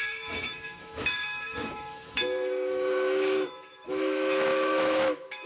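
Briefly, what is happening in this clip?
Replica York No. 17 4-4-0 steam locomotive moving off.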